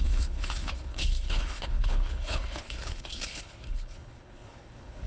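A dry sand-and-cement block crumbling in the hands, with gritty crunching and loose sand rubbing and trickling into a glass bowl. The crunches come thick and irregular at first and thin out about halfway through.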